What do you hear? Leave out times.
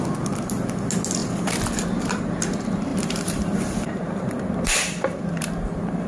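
Small plastic bottles and yogurt cups being handled.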